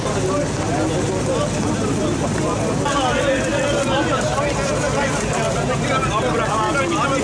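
Several people talking and calling out over one another, with a steady low rumble underneath.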